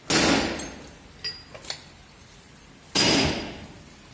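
Two heavy hammer blows on the steel press roll assembly of a pellet feed mill, about three seconds apart, each ringing briefly like struck metal. A couple of faint metal clinks fall between them.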